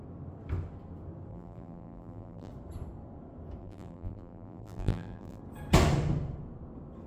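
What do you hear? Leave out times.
Fitted kitchen cabinet panel doors being opened and closed, including those in front of a built-in washing machine and fridge: a series of short knocks and clacks.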